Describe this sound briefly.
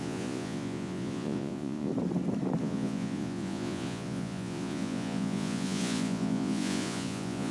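Harbour-cruise boat under way: a steady engine drone under the rush of its churning wake.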